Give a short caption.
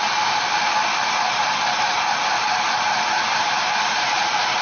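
Handheld hair dryer blowing steadily, used to dry freshly applied chalk paste ink.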